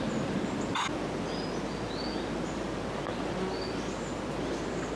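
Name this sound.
birds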